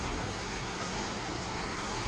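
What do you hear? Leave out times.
Hail and heavy rain pounding on a steel shipping-container house, heard from inside: a dense, steady roar with a few low thumps now and then.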